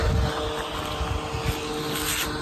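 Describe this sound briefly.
DeWalt DCE512B 20V brushless battery fan running steadily at its highest setting: a constant hum with rushing air.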